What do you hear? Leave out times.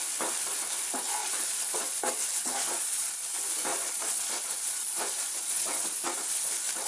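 Chopped onion and green chilli sizzling in oil in a metal kadai while a metal ladle stirs them, scraping and knocking against the pan in quick, irregular strokes over a steady hiss.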